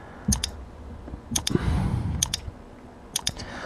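Computer mouse button clicking four times, about once a second; each click is a pair of sharp ticks, press then release, as edges are selected one after another.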